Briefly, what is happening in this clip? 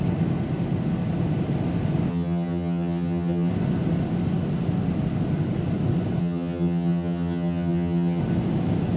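Cabin noise of a jet airliner in flight, heard from a window seat: the turbofan engines and rushing air make an even, unbroken drone. A steady low hum sits under it, with faint thin whines higher up.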